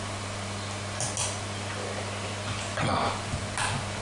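Sharp clicks from working a computer: two close together about a second in and one more near the end, over a faint steady low hum. A short spoken word comes just before the last click.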